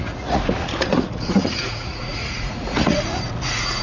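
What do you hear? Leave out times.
Fishing reel being wound in with the rod bent under load, its gears whirring steadily, with several sharp knocks.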